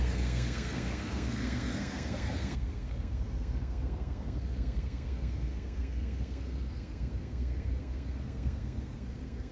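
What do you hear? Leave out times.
Steady road traffic noise under a low rumble of wind on the microphone.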